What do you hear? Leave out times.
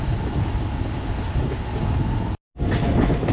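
Indian Railways passenger train running along the track: a steady, loud rumble of the coaches with wheels clacking over rail joints.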